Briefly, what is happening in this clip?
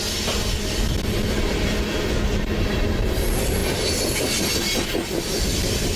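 Coal hopper cars of a freight train rolling past, steel wheels clattering and rumbling on the rails with an occasional faint high wheel squeal.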